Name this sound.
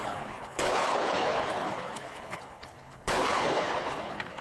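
pistol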